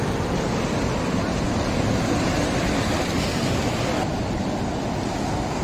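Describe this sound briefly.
Ocean surf breaking and washing over and between rocks: a steady rush of water.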